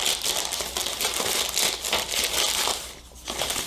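Clear plastic parts bags crinkling as they are handled. The crinkling is dense and irregular, then dies down about three seconds in.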